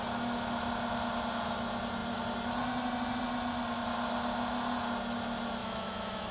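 FPV quadcopter's electric motors and propellers running with a steady whining hum. The pitch rises a little at the start and drops back about five seconds in as the throttle changes.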